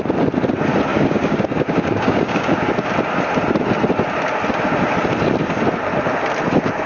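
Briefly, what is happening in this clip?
Wind rushing and buffeting on the microphone over the road noise of a car being driven.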